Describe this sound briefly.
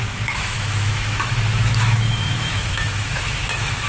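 A metal spatula stirring and scraping spiced onion-tomato masala in a frying pan, with a frying sizzle and scattered clicks of the spatula against the pan.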